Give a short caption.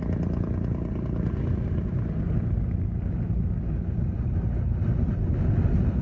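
Mercedes-Benz Actros MP4 truck with an open-pipe exhaust, its diesel engine running with a loud, steady drone close alongside.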